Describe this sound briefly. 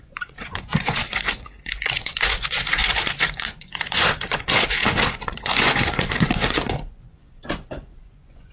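A few light clicks of cards being handled.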